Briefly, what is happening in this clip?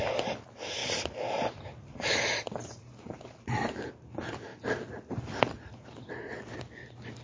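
Breathing close to the microphone while walking, in irregular breaths, with scattered soft clicks and rustles.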